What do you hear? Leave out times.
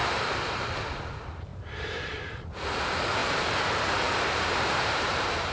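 Long, steady breaths blown into a hand-held tinder bundle to coax an ember into flame.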